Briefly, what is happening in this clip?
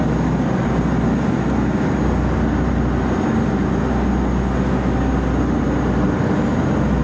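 A fishing boat running at speed through rough seas: a steady, loud rush of wind buffeting the microphone over the drone of the boat's engines and water rushing past the hull.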